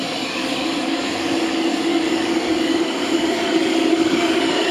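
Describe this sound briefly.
Twin jet engines of an Oman Air Boeing 787 Dreamliner running as it taxis past: a steady engine hum with one held note, growing louder as the aircraft draws near.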